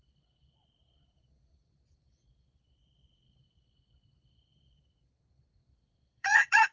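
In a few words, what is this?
rooster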